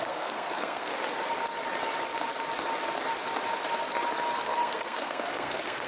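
Crowd applauding in a large hall: dense, sustained clapping. A single steady held tone sounds over it and fades out about four and a half seconds in.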